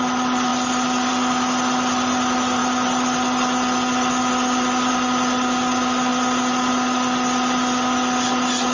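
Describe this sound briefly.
Hydraulic stump auger running with a steady whining hum.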